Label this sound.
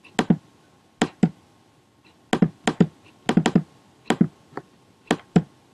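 computer mouse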